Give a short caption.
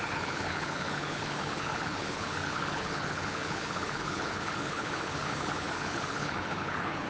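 Aprilia RS125 two-stroke single-cylinder engine held at high revs on a roller dynamometer, its rear wheel driving the roller.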